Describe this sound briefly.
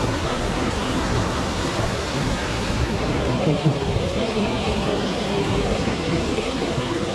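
A mountain stream's water rushing steadily.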